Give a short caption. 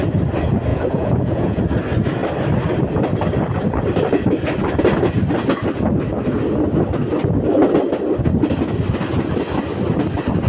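Moving passenger train heard from its open doorway: steady running noise of the wheels on the rails, with repeated clicks as they pass over rail joints.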